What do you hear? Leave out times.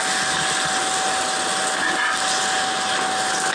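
Paratha frying in ghee on a flat griddle, a steady sizzle.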